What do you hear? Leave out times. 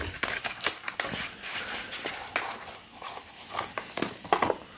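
Cardboard card box being torn open by hand and its paper wrapping crumpled.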